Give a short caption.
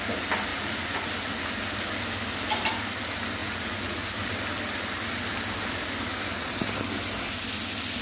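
Vegetables and poppy-seed paste sizzling in hot oil in a wok while a spatula stirs them.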